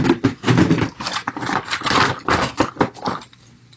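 Plastic dolls being handled and pulled from a storage box: a quick run of knocks, clacks and rustles of hard plastic figures and their clothes, dying down in the last second.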